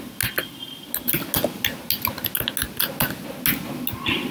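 Typing on a computer keyboard: quick, irregular keystrokes, several a second.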